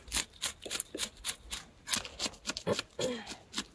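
A knife scraping the scales off a large pike on a wooden board, in quick, regular strokes about four a second.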